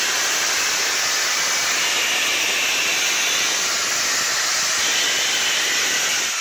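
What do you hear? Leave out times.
Stationary LNER K1 steam locomotive No. 62005 venting steam: a loud, steady hiss, with a few brief dips in level.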